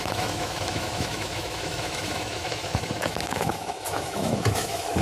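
Kitchen utensils and cookware on a stovetop: a few sharp clicks and knocks of a spatula and pots, twice in a quick cluster, over a faint steady hiss that fades about four seconds in.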